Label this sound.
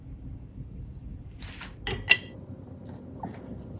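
cookware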